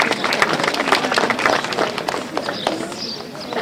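Audience applauding: many hands clapping irregularly and densely, easing off slightly near the end.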